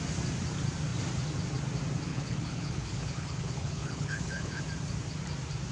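Outdoor ambience: a steady low hum, with a faint high ticking repeating about three times a second and three quick high chirps about four seconds in.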